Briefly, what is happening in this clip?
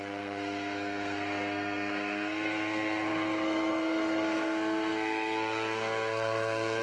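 Model Sopwith Camel's motor and propeller droning in flight.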